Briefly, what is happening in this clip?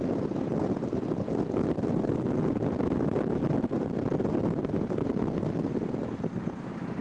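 Vehicle engine running steadily while moving, with wind rushing over the microphone.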